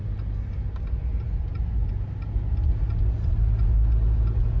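A vehicle engine running with a deep, steady low rumble and a faint regular ticking, growing louder toward the end.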